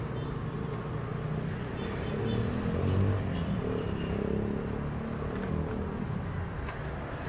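A motor vehicle engine running steadily, with a few quick ratchet-wrench clicks between about two and a half and four seconds in.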